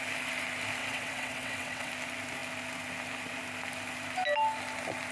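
Chopped onions sizzling steadily in hot oil in a pan as they are lightly fried and stirred with a spoon. A few short, sharper sounds come near the end.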